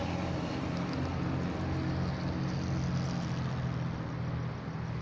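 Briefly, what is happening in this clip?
Road traffic running alongside the tracks.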